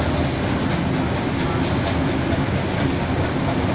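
Steam-hauled passenger train running along the line, heard from on board: a steady, loud rumble of the carriage rolling on the rails.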